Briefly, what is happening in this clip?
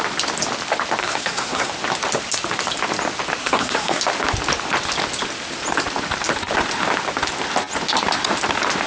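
Steady rain falling, with many separate drops striking close by, a few of them sharper and louder.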